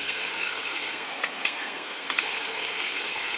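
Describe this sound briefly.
Train hauled by GWR pannier tank locomotive 1369 running along the line, its wheels clattering steadily over the track.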